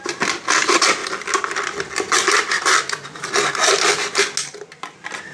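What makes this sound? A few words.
plastic bottle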